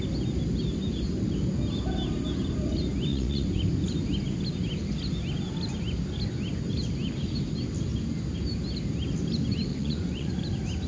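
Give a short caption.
Outdoor paddy-field ambience.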